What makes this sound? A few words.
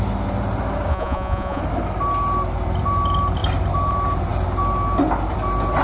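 dump truck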